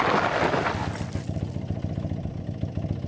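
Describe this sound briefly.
Motorcycle engine running steadily.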